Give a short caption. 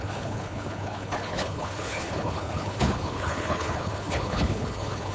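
Steady low electrical and mechanical hum of machine-shop equipment.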